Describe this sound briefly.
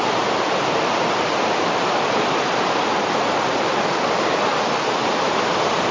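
Waterfall cascading down a rock chute into churning whitewater in a narrow canyon: a loud, steady rush of falling water.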